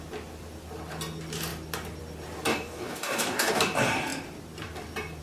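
Scattered light clicks and rustling as wires are handled and tucked into place on the back of a garage door opener, over a steady low hum.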